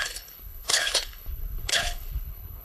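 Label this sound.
air pistol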